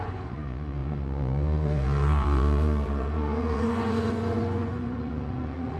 Leicester, UK - british superbikes 2002 ... superbikes ...
british superbikes 2002 ... superbike free practice ... mallory park ... one point stereo mic to minidisk ... date correct ... time not ...
England, United Kingdom, 14 September, 11:00